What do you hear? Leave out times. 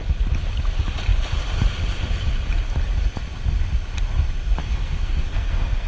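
Wind buffeting the microphone as a steady low rumble, with small waves washing against the shoreline rocks in a hiss that swells and fades.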